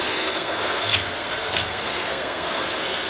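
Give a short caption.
Battery-powered Hot Wheels track boosters running with a steady motor whir, as two die-cast cars lap the orange track.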